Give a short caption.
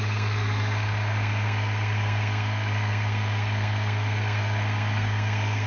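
Excavator's diesel engine running steadily at idle, a loud, constant low drone.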